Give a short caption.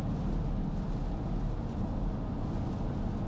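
Cabin noise of a 2023 Dodge Durango R/T Plus cruising at highway speed on a wet road: a steady low hum from the 5.7 Hemi V8 under the rush of tyres on wet pavement.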